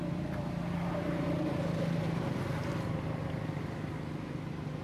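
A distant engine droning steadily, growing louder to a peak about two seconds in and then easing off, as if passing by.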